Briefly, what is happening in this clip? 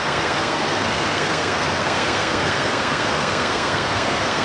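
Heavy rain pouring steadily in an intense thunderstorm downpour, with no thunder and no change in strength.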